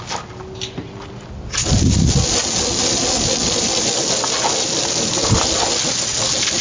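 Pressurized water spraying from the Road Shower's trigger hose nozzle, starting suddenly about a second in as a steady hiss, the jet striking the car's side window.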